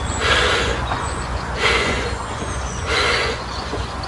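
A woman's breathing, heavy with exertion during glute bridge reps: four audible breaths, about one every 1.3 seconds, in time with the hip lifts.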